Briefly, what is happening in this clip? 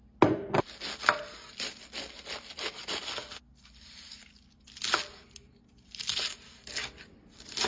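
Knife chopping lettuce on a wooden cutting board: crisp cuts with the blade knocking the board, in irregular runs.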